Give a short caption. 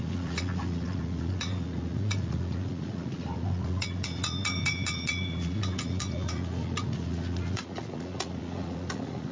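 Metal spatula tapping a stainless mesh strainer held over a wok, knocking oil from fried slices. It gives scattered clinks.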